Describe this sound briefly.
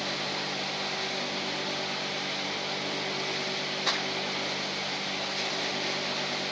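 22 kW wood chip hammer mill running steadily, its motor and blower giving a constant hum.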